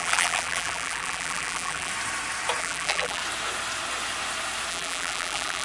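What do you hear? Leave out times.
Mushroom sauce sizzling steadily in a frying pan, with a few short clicks from time to time.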